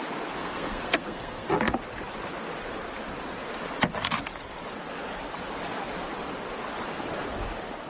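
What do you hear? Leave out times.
Brook water rushing over rocks around a canoe in a shallow riffle, a steady wash of noise.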